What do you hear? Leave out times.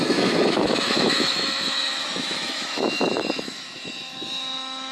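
Radio-controlled 700-class model helicopter in flight: a steady motor and rotor whine that drifts slightly in pitch, with about five louder rushing swells.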